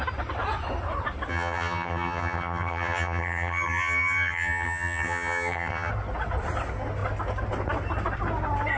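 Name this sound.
rooster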